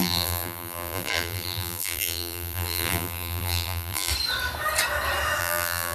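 Metal cutlery clinking on a plate a handful of times while eating, after a short voiced sound at the start. Near the end, a long call falls slowly in pitch in the background.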